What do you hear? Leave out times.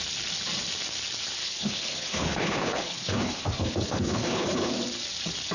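Chicken breasts frying in a cast-iron grill pan, a steady high sizzle.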